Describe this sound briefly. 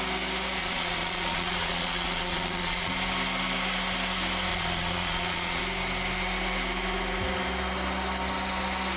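Electric random orbital sander running steadily against the face of a wooden cutting board, a continuous buzz with a thin high whine over it.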